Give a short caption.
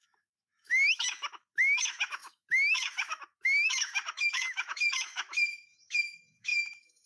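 Francolin (teetar) calling.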